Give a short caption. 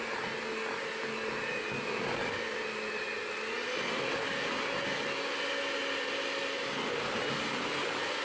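Electric hand mixer running steadily, its beaters whisking a cake batter in a bowl.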